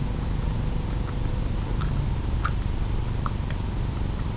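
A person chewing a gummy fruit snack with a juice-filled centre, mouth closed: a few faint wet clicks, two clearer ones around two and a half seconds in, over a steady low hum.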